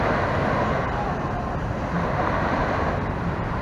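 Beach ambience: small waves washing onto the sand in a steady hiss, with wind buffeting the microphone.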